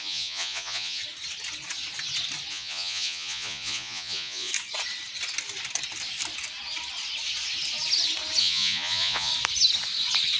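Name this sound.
birds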